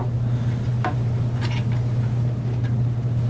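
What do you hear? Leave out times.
Scattered light clicks and ticks of a small screwdriver and fingers working the CPU heatsink's hold-down screws loose on a laptop motherboard, over a steady low hum.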